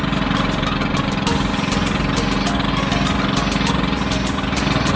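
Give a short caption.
Small engine of a motorised outrigger fishing boat running steadily under way.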